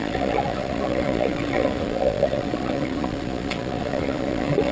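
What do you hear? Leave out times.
Muffled underwater sound in a swimming pool: faint water movement from swimmers kicking with fins, over a steady low hum, with a few faint clicks.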